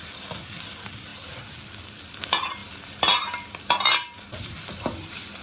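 Soybean paste and scrambled egg sizzling in oil in a steel wok, stirred with a metal spatula that scrapes the pan. A few louder scrapes and clatters a little past the middle come as chopped green chilies are scraped in from a plate and stirred through.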